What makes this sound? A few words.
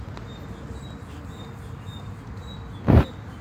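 ambient noise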